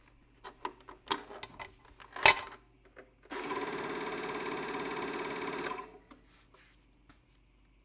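Clicks and knocks from handling a Kodak Instamatic movie projector, one sharp knock the loudest. About halfway through, its motor runs with a steady whirr for about two and a half seconds, then stops suddenly.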